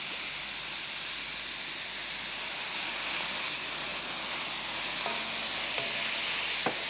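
Strips of vegetables sizzling steadily in a hot wok as they are stir-fried, with one sharp click near the end.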